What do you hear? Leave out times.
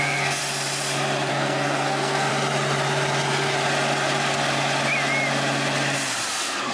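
Air-cooled diesel engines of 8x8 Tatra trial trucks running and revving hard under load over rock, the engine note repeatedly rising and dropping. A few short hisses of air cut through.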